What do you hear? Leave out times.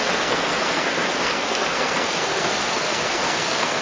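Steady rush of a small mountain creek.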